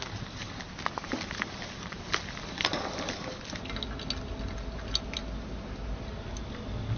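Ground coffee rustling and ticking as it is tipped from a paper bag into a paper drip filter, then hot water poured from a kettle onto the grounds. From about four seconds in, the low rumble of a passing train builds underneath.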